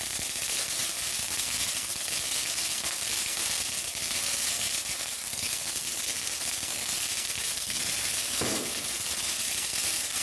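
A long string of firecrackers going off: a dense, continuous run of rapid pops and crackles. There is a brief louder sound about eight and a half seconds in.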